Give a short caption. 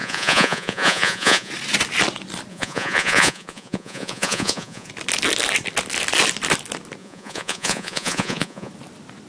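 Foil wrapper of a Yu-Gi-Oh booster pack being torn open and crinkled by hand, in irregular bursts of crinkling with a few sharp snaps.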